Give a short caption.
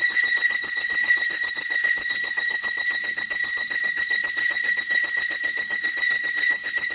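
A boy's high-pitched squeal drawn out into one unbroken, steady tone, shrill like an alarm, with no breath or change in pitch.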